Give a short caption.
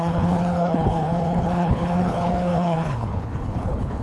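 Gas string trimmer's small two-stroke engine revving and dropping back to idle over and over while edging along a sidewalk.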